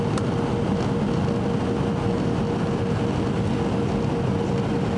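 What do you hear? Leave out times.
Boeing 737-300 cabin noise heard from a window seat over the wing: a steady rush of airflow with the drone of the CFM56-3 engines and a constant hum tone, as the plane flies its approach.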